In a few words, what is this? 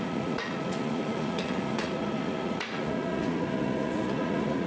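hammer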